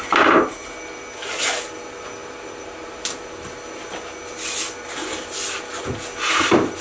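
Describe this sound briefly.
A plywood board being handled on a CNC's MDF spoil board: a few sharp wooden knocks as it is set down and shifted.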